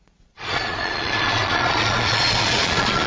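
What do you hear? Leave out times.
Twin-engine jet airliner flying low overhead on its landing approach: after a brief silence.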